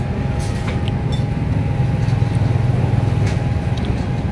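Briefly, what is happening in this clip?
Steady low rumble of nearby traffic.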